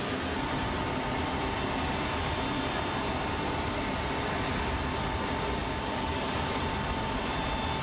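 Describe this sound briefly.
Jet aircraft turbine noise from a C-17 Globemaster III: a steady loud rush.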